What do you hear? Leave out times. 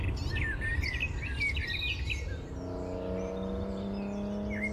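Small birds chirping and trilling over a low steady rumble.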